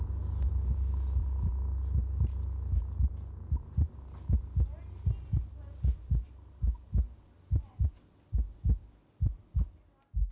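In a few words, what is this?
drone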